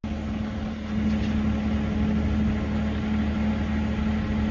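Compact tractor engine running steadily, a constant low drone, as its front loader carries a bucket of logs.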